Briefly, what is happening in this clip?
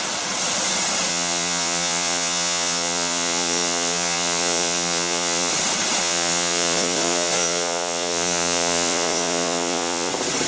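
Steady rushing of a small waterfall.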